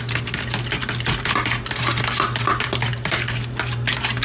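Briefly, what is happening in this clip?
Fork whisking beaten eggs and mustard in a plastic container.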